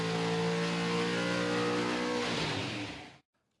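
A loud engine held at high revs, steady in pitch, fading away about three seconds in.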